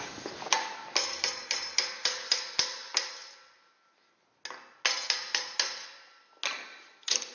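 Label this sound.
hammer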